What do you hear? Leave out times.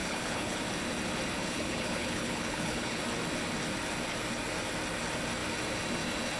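Steady, even hiss of a recording's noise floor.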